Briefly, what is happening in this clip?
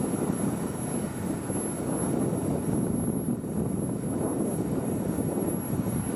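A radio-controlled model jet's small turbine engine running as the plane taxis: a steady jet rush with a thin, very high-pitched whine on top.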